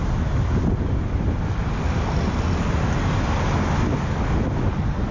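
Wind buffeting a GoPro's microphone as a bicycle rides along, a steady low rumble with traffic noise mixed in.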